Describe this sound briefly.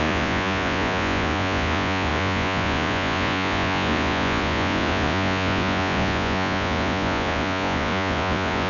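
Ocean surf heard as a steady, even rushing wash, with no single wave crash standing out.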